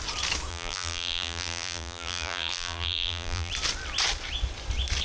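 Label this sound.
hoe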